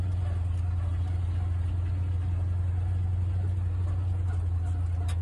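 A 1961 Ford F-250's engine running steadily at low revs, heard from inside the cab as the truck rolls slowly along, a loud even low drone with no revving.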